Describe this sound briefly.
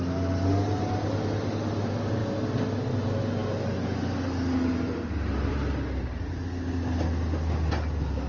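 Diesel engines of a crawler excavator and a wheel loader working heavy earth and rock, their low drone swelling and easing several times as they take load.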